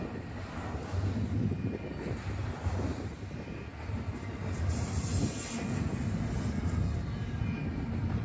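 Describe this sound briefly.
Double-stack intermodal freight train's container well cars rolling past at close range: a continuous rumble and clatter of steel wheels on the rails that rises and falls as the cars go by. A few faint, brief high-pitched wheel squeals sound over it.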